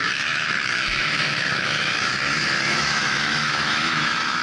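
Sport quad (ATV) engines running steadily, with a strong, even hiss over them.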